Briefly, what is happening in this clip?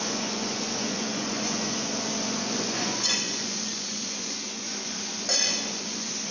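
Workshop hum with a few sharp knocks and clinks.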